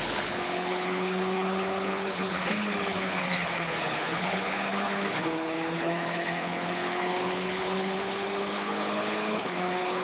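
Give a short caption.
Renault Clio Cup race car's turbocharged 1.6-litre four-cylinder engine at full throttle, heard inside the cabin.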